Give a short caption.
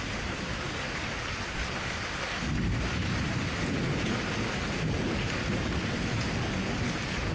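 Steady rain with low rolls of thunder.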